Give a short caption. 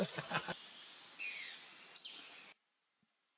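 Forest insects keep up a steady high-pitched buzz.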